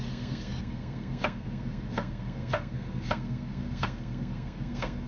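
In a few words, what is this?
wok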